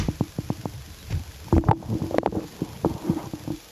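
Hard plastic clicks and knocks as a TRS-80 Pocket Computer is pushed and seated into its printer/cassette interface. There are irregular runs of sharp clicks with a few duller thumps, mostly in the first second and again around two seconds in.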